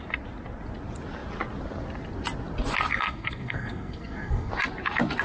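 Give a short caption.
Hard clicking and clattering in four short clusters, from crabs and crab-trap gear being handled.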